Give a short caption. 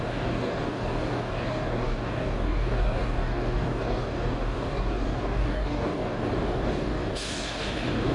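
Diesel multiple units, a London Midland Class 172 Turbostar and a Chiltern Railways Class 168, running at the platform.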